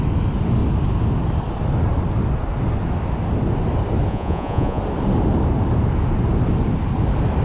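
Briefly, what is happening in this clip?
Sea surf breaking and washing up on a sandy beach, with gusty wind buffeting the microphone.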